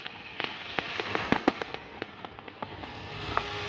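Fireworks display: a run of bangs and crackling star bursts, many in quick succession, the sharpest about one and a half seconds in.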